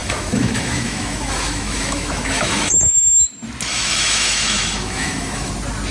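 Pneumatic leak-testing press working: a steady machine hum, a brief loud high-pitched squeal about halfway through that cuts off suddenly, then a soft hiss of compressed air as the press head comes down onto the test fixture.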